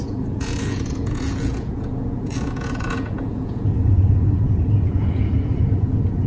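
Hands working a nylon zip tie tight, with rustling and scraping, and a low hum coming up about three and a half seconds in. Near the end there is one sharp snip as flush cutters cut off the zip tie's tail.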